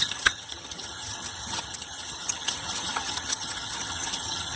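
Chopped vegetables (shredded cabbage, onion, capsicum, carrot) sizzling in hot oil in a non-stick wok over a high gas flame, a steady crackling hiss. A couple of sharp clicks in the first half-second as the steel spoon knocks the pan.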